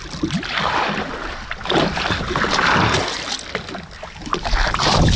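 Sea water washing and splashing against the hull of a small outrigger fishing boat, with a louder low rumble near the end.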